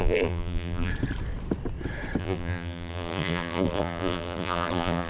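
Fishing kayak rocking on the water, with light knocks and clicks against its hull and gear; a sharper knock comes about three and a half seconds in.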